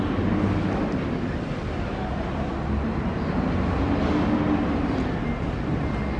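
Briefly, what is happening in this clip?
Steady rumble of street traffic, with a low engine hum that swells a little at times.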